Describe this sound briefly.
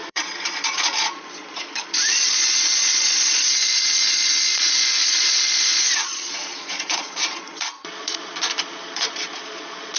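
TIG welding arc buzzing steadily on a stainless steel box.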